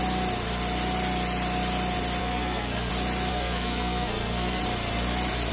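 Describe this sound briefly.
Portable band sawmill running steadily during cedar log milling: the gasoline engine's drone with a thin, slightly wavering whining tone above it.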